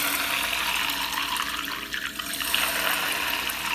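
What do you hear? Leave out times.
A thin stream of tap water running into a ceramic washbasin, splashing onto the metal pop-up drain.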